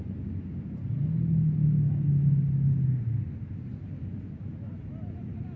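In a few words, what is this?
road traffic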